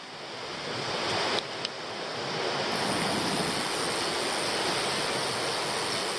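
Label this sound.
wind noise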